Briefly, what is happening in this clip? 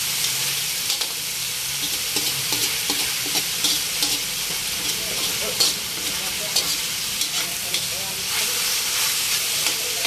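Chicken pieces sizzling in hot oil in a wok as they brown, with a spatula scraping and clicking against the pan in irregular strokes as they are stirred.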